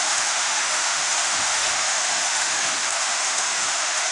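Steady hiss of running water from the river's cascade, with a few faint ticks.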